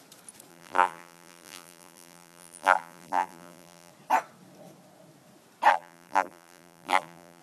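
A dog barking during play: seven short barks, some single and some in quick pairs, spaced a second or so apart.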